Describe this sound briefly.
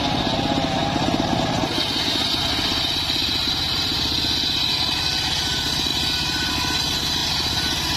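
Homemade engine-driven circular saw bench ripping a timber beam into planks, with the engine running steadily under the cutting.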